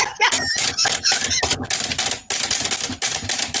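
A Silver Reed 500 manual typewriter being typed on in a quick run of key strikes. Its carriage bell dings, but not as clearly as it should. The machine has been jamming, with keys not quite reaching the paper.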